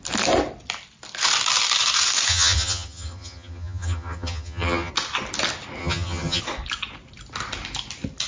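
A crunchy snack stick being chewed close to the microphone, in irregular crunches, with crinkling of a plastic sweet wrapper being opened.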